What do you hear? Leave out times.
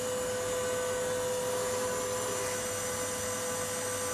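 Tipper mechanism of a 1/14 scale RC Mercedes-Benz dump truck whining steadily as it lowers the tipper bed.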